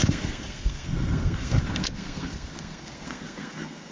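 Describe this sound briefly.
Water splashing and handling knocks in a bass boat as a kept bass is put away.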